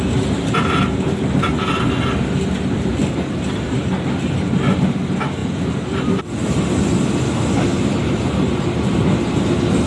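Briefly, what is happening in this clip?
Steady rumble of a passenger train running at speed, heard inside the coach: wheels on the rails and the carriage's running noise.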